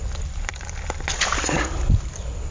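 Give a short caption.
A hand digging into wet mud and shallow water at a ditch bank, with irregular sloshing and squelching and scattered sharp clicks.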